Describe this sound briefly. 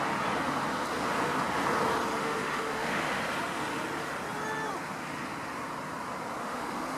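Steady road-traffic noise with a low, even hum running through it.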